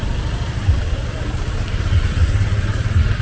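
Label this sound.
wind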